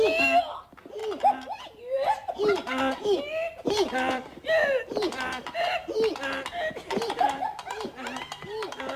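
A voice making repeated wordless sounds, short rising-and-falling cries about twice a second.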